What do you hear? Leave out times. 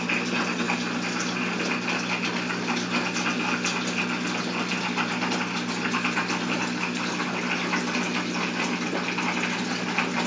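Steady hiss of running water over a low, even hum.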